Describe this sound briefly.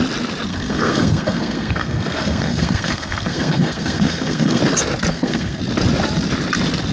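Mountain bikes riding a dry dirt singletrack: tyres rolling over the ground and the bike rattling, with many scattered clicks and knocks.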